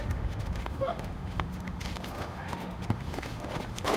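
Players' voices calling over an outdoor court, with a few scattered knocks of a basketball bouncing and sneaker steps on asphalt.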